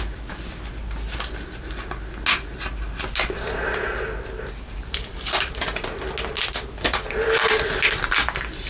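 Sticky protective plastic film being peeled off an e-reader's screen: crinkling, tearing rustles with scattered sharp clicks as the device is handled.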